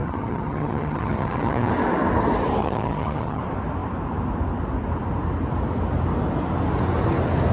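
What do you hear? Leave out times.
Diesel city bus engine and road traffic: a bus pulls away.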